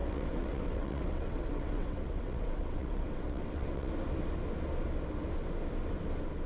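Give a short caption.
Double-decker bus running, heard from inside on the upper deck: a steady deep engine rumble with road noise.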